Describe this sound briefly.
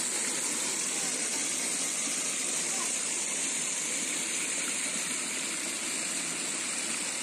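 Mountain river running over small rock cascades and pools.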